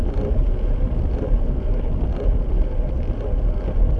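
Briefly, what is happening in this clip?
Wind rush and road rumble picked up by a Fly6 camera-light mounted on a road bike riding at speed.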